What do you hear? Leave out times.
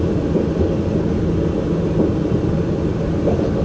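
Steady running rumble of a VIRM double-deck electric train heard from inside the driver's cab: wheels on rails and traction noise.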